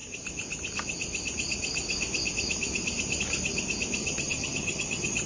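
Night insects, crickets, chirping in a fast, even, high-pitched pulsing trill.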